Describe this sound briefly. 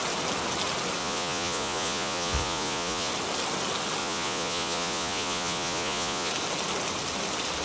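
Steady hiss of rain falling.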